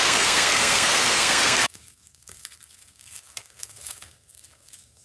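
A loud, even hiss that cuts off suddenly about two seconds in, followed by faint crackling and rustling.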